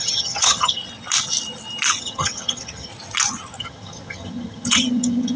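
A person eating roti with aloo gobhi curry by hand: faint chewing with about six sharp mouth smacks spaced roughly a second apart, and a low steady hum near the end.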